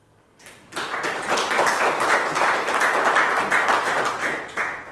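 Audience applauding for about four seconds, starting about a second in and fading away near the end.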